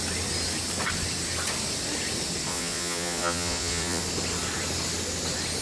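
Cicadas singing steadily, a constant high-pitched hiss, with a few faint clicks about a second in and again a little past the middle.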